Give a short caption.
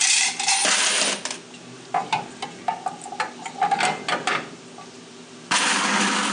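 Quarters rattling and clinking in a metal dryer coin box as it is pulled out and handled, with sharp metal clicks and clatters between several spells of coins shifting.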